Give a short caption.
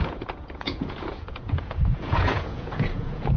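Sail cloth rustling and knocks on a small sailboat's deck and mast as a sail is hauled about.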